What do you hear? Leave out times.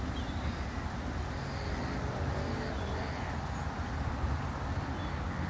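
Outdoor lakeside ambience with a steady low rumble.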